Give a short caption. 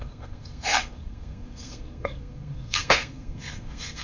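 Wide bristle paint brush rubbing oil paint on a palette and on a stretched canvas: a few separate strokes.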